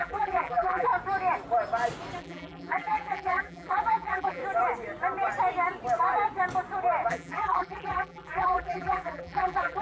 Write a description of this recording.
Sound commercials on stalls neighbouring oneself, Binaural - Olympus LS-100